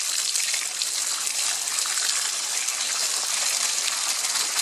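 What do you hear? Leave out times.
Water gushing steadily out of a flexible hose from a fish-transport tank into a plastic bucket, filling it.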